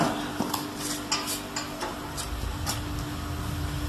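Hands handling small items on a laser marking machine's desk: a brief rustle, then a run of light, irregular clicks and taps, over a faint steady hum.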